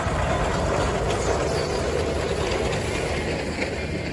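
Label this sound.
train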